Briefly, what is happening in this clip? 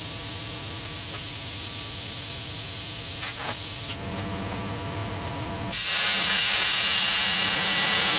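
Steady buzzing hiss of an electric arc on a steel H-beam, welding or plasma cutting, in stretches that cut in and out abruptly.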